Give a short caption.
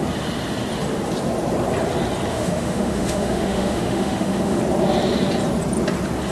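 Steady outdoor background noise, a low even rumble, with a few faint clicks scattered through it.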